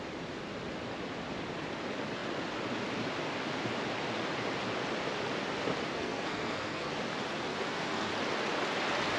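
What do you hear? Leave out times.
Mountain stream rushing.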